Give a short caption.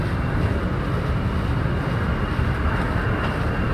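Jet engine noise from an F-22 Raptor's twin turbofans on takeoff, heard from a distance as a steady low rush with a faint high whine.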